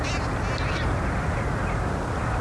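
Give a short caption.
A flock of crows cawing, with calls coming in short bouts of a few caws, over a steady low rumble.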